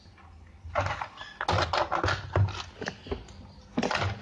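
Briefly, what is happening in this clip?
Irregular clicks and light taps of multimeter probes and hands working on a CRT TV's circuit board.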